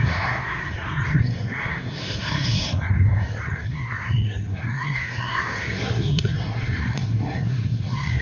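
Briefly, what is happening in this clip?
Many birds calling over a steady low hum.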